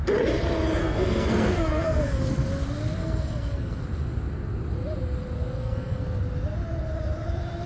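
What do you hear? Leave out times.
Twin-motor RC speed boat's motors whining as it runs.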